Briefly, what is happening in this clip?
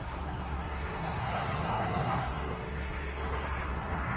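Supercharged 3.0-litre V6 of a 2015 Audi S5 running at low speed while the car reverses slowly, heard through a dual exhaust whose resonator has been replaced with an X-pipe.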